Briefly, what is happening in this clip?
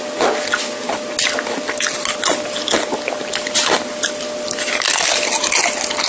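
Close-miked eating of tortilla chips.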